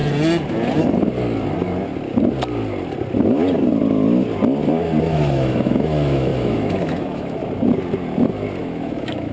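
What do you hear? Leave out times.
Dirt bike engine heard from on the bike, revving up and dropping back over and over as the rider works the throttle and gears along a rough trail, with a few sharp knocks and scrapes.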